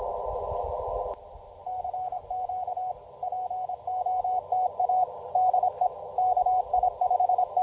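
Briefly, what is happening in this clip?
Morse code (CW) tones from an Elecraft KX2 transceiver. Fainter keyed signals sit in a narrow band of static hiss.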